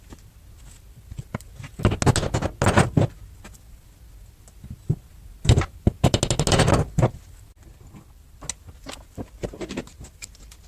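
Two bursts of rapid clattering and scraping, each a little over a second long, about two and five seconds in, as the glue-coated wooden handle scales are handled and pressed together onto the steel cleaver's tang; a few lighter clicks follow.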